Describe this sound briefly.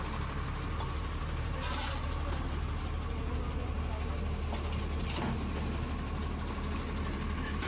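A large truck's engine idling steadily with a low rumble, under repeated short scrapes and clatters of a shovel and brooms working over concrete pavement.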